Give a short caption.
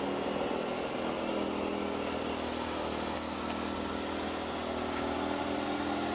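Model aircraft engine in a garden-railway Bo-Bo locomotive running steadily while pulling a long goods train.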